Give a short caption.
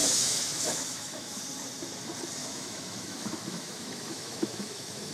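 Ffestiniog Railway Double Fairlie 0-4-4-0T steam tank locomotive moving slowly off.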